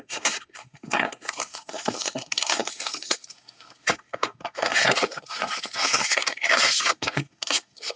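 Trading card pack wrappers being torn open and crinkled by hand, an irregular run of crackling rustles and short sharp tears that dies away near the end.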